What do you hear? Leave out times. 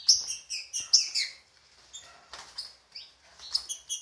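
Green-winged saltator (trinca-ferro) singing.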